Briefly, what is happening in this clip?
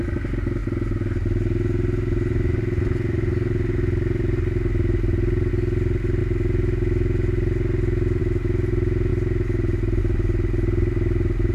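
Stomp pit bike's new 125cc Lifan single-cylinder four-stroke engine, still being run in, running steadily at low revs.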